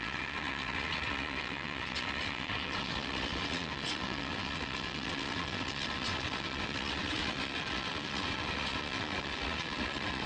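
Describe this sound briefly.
Ore-train hopper wagons rolling past close by: a steady rumble of wheels over the rail joints with a clickety-clack and a faint steady high ring.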